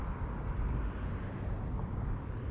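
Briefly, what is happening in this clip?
Steady road traffic noise with a low rumble underneath.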